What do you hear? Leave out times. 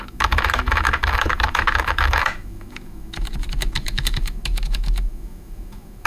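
Typing on two rubber dome keyboards in turn, three short bursts each, starting with a cheap HP rubber dome board. The other is a 1999 Unicomp Model M (58036) whose small, nearly solid domes make a louder, fuller and deeper clatter than a standard rubber dome and bottom out hard.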